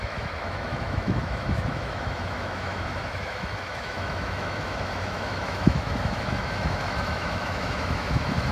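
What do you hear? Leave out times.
Heavy-haulage MAN 8x4 tractor unit's diesel engine running steadily as it slowly pulls a heavily loaded multi-axle trailer past, with tyre and road noise.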